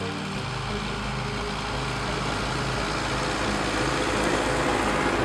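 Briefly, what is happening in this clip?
Farm tractor driving past close by.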